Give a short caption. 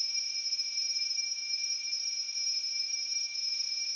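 Altar bell ringing without a break for the elevation of the chalice at the consecration.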